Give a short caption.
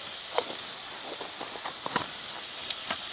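Chopped onions sizzling gently in hot oil in an aluminium kadai: a steady soft hiss with scattered small crackles and pops.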